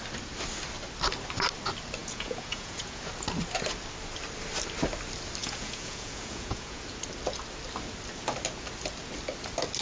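Pit bull chewing and gnawing a chew held between its front paws: scattered small clicks and crunches, with a few sharper ones about one and a half seconds in and twice near the end.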